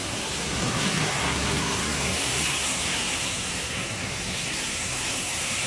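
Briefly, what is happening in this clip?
Lorries driving slowly through floodwater over a road: a close, low diesel engine rumble, with water rushing and splashing around the wheels.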